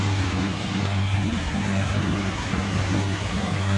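Houseboat's engine running steadily under way, a low even drone, over the rush of the wake churning behind the stern.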